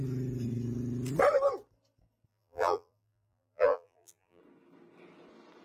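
Dog growling low and steadily for nearly two seconds, ending in a sharper rising cry, then two short barks about a second apart.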